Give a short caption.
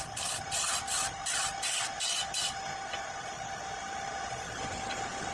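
Wood lathe spinning a blank while a hand-held turning tool cuts into it: the scraping, rasping sound of the tool shaving the wood.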